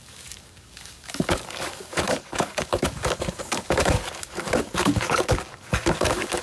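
A large, freshly netted fish thrashing while it is lifted into a plastic basin: an irregular run of thumps and slaps mixed with rustling of nylon net and dry leaves. It starts about a second in and is busiest near the end.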